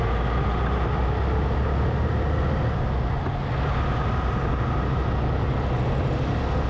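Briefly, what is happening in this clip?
Motorcycle riding through city traffic.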